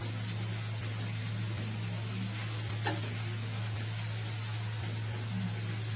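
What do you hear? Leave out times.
Steady background hiss with a low hum and a thin high whine under it, and a few faint clicks.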